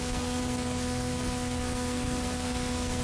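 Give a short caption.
Blank stretch of a cassette tape played back.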